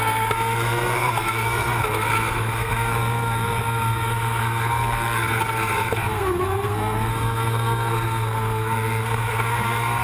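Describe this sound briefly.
Race motorcycle engine heard from the rider's own bike at high revs.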